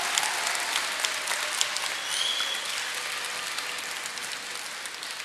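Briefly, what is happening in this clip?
Audience applauding.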